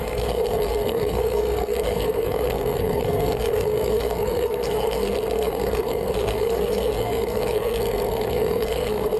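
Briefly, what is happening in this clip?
Steady rush of wind and road noise picked up by a camera mounted on a moving road bike, with a constant droning hum.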